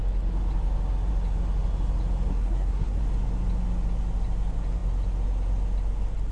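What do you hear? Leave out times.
Freightliner Cascadia semi-truck's engine and road noise heard inside the cab while driving: a steady low drone.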